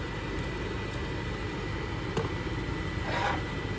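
Steady rushing hum of a fan with a faint high whine, broken by one light click about halfway through.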